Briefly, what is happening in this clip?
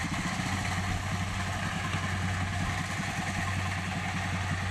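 Rice combine harvester running steadily as it cuts.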